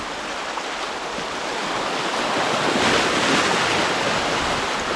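Sea waves surging and breaking over a rocky shelf at the water's edge, swelling to a louder wash about halfway through and then easing off.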